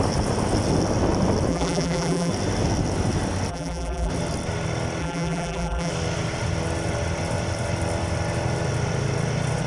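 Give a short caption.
Small motorcycle engine, a Rusi Mojo 110 mini bike, running under way with wind rush on the microphone.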